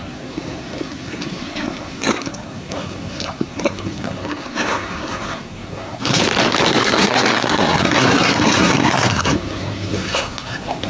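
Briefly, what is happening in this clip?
Someone eating chips from a plastic container.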